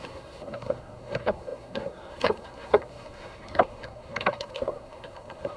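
Irregular light clicks and taps from a T-handle hex key and a small steel bolt, about one every half second to a second, as the last 5 mm hex bolt holding a convertible-top latch motor is backed out and lifted free.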